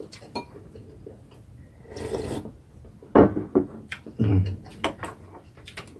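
Chopsticks and a spoon clicking and clinking against ceramic bowls and plates while eating, in scattered small taps, with one sharp louder clack just before three seconds in.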